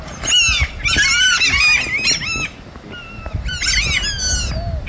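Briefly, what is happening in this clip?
A large feeding flock of terns (the river 'gaivotas') calling over and over in many short, harsh, overlapping cries as they circle over fish at the water's surface. A low rumble of wind on the microphone runs underneath.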